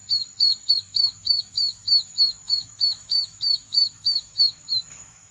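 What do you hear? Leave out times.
Ducklings peeping.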